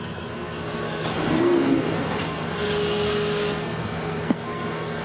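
Factory machinery hum from a pneumatic press fixture, with a short hiss of compressed air about two and a half seconds in and a small click a little later.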